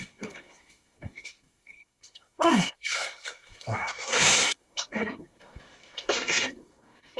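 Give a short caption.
A person breathing hard close to the microphone: irregular gasping breaths in and out.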